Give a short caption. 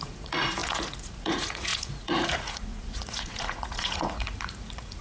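A utensil stirring and folding mayonnaise-dressed potato salad in a glass bowl, with irregular knocks and clinks against the glass.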